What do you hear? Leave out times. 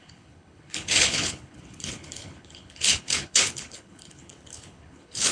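Cauliflower florets being cut on a bonti, the upright floor-mounted kitchen blade: short, irregular cutting strokes, some single and some in quick runs of two or three.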